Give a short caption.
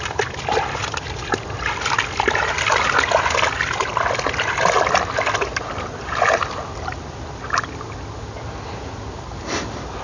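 Weimaraner wading through shallow water to retrieve a shot nutria, sloshing and splashing irregularly.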